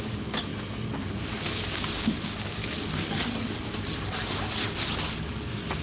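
Low background murmur and shuffling of a crowd packed into a small room, with rustling and a few faint clicks, and a single soft knock about two seconds in.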